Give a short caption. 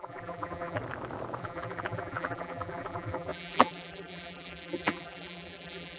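Vegetables and sausage sizzling in a skillet, with scattered taps and scrapes of a wooden spatula against the pan.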